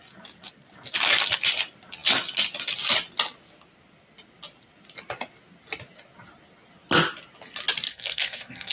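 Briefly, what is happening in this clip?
Foil trading-card pack being torn open and its wrapper crinkled, in several separate bursts of tearing and rustling.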